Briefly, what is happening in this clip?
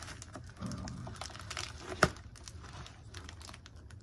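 Plastic postal mailer bag crinkling and tearing as it is cut and pulled open by hand with a hobby knife, with irregular crackles and a few sharp snaps.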